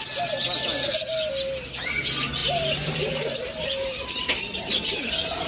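Caged pigeons cooing again and again over a dense chatter of small birds chirping. A low steady hum runs underneath and stops about three seconds in.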